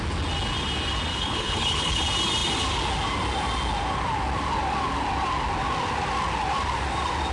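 Emergency vehicle siren yelping: a quick repeating up-and-down wail, clearest in the second half, over a steady low rumble of traffic.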